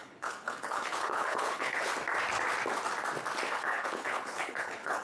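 Audience applauding. The clapping builds up within the first second and thins out near the end.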